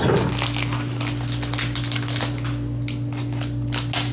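Foil wrapper of a trading-card pack crinkling as it is handled, with a knock at the start and a sharp scissor snip through the wrapper near the end.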